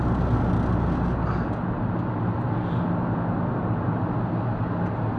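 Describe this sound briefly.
Steady road and engine noise heard from inside a car's cabin as it drives through a road tunnel.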